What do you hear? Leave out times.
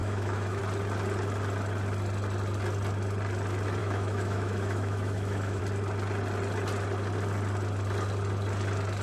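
Electric motor running at a constant speed: a steady low hum with fainter higher tones over a light mechanical rush.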